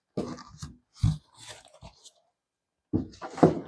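Styrofoam shipping cooler scraping and squeaking against its cardboard box and the tabletop as it is pulled out and set down, in several short bursts with a dull bump a little over a second in.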